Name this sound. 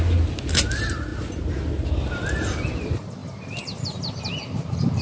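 bird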